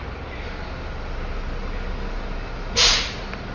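An electric shuttle bus standing at a stop, heard from inside the cabin: a low steady hum, then about three seconds in a short, loud hiss of compressed air released from the bus's air system.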